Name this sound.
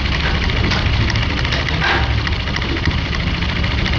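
electric motor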